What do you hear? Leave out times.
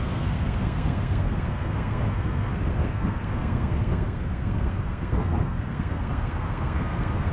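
Steady low rumble of wind buffeting the microphone, mixed with road traffic noise.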